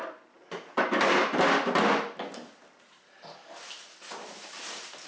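Plastic water bucket of a Frigidaire dehumidifier being slid into the unit, scraping and knocking into place about half a second in. A quieter rubbing follows in the second half.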